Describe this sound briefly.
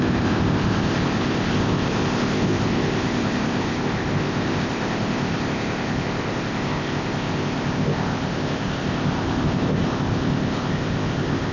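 Ocean surf, a steady wash of waves breaking and rolling in toward a rocky boulder shore, with no single break standing out.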